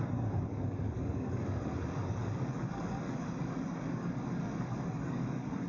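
A boat's motor running with a steady low rumble, under a hiss of water and moving air.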